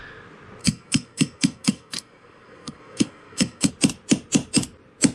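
Quick, light hammer taps, about four half a second in runs with short pauses, driving a stuck broken-off piece of the cylinder crane out of a Charter Arms .38 Special revolver.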